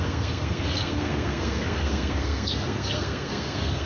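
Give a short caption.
Small birds chirping on and off over a steady low outdoor rumble.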